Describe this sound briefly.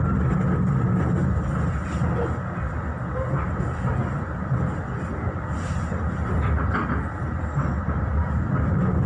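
Inside a moving passenger train coach: the steady low rumble of the wheels running on the rails, swelling and easing, with scattered clicks from rail joints and points.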